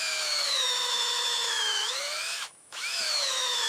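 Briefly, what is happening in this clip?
Cordless drill boring pilot holes for gate hinge screws into a wooden 4x4 post.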